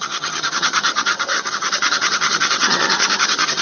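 Sharpie permanent marker scrubbing back and forth on sketchbook paper as a shape is coloured in solid. Faint, quick, even strokes.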